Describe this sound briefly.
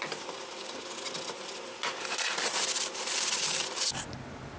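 Hand-scrubbing of rusty steel shotgun parts with an abrasive pad: a faint, scratchy rubbing broken by sharp metallic clicks.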